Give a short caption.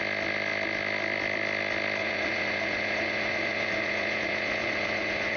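Portable plug-in ZGZUXO tire air compressor running steadily, its small pump filling a motorcycle's front tire toward a preset 33 psi.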